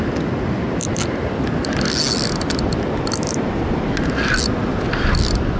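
Spinning reel being wound in by hand, with short, scattered scratchy whirrs over a steady background rush.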